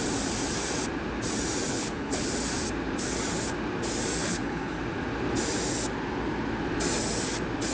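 Gravity-feed airbrush spraying yellow alcohol ink in about eight short hissing bursts as the trigger is pressed and released, each burst half a second to a second long, over steady background noise.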